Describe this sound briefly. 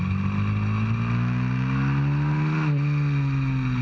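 190cc pit bike's single-cylinder four-stroke engine running at racing pace, on board. The revs climb and fall repeatedly as the bike accelerates out of corners and slows into them.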